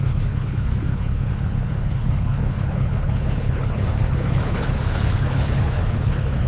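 Steady engine drone of a vehicle wading through a flooded road, with a wash of moving water over it that swells about three and a half to five and a half seconds in as a pickup truck drives past through the water.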